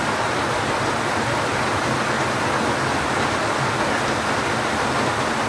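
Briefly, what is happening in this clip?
Steady rain: an even, unbroken hiss with no distinct drops or pauses.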